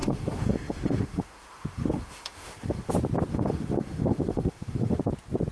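Plastic air filter housing lid of a BMW E46's M43 engine being pressed and worked by hand, a run of irregular knocks, clicks and creaks with a short pause about one and a half seconds in. The lid will not seat because the air filter inside is not inserted properly.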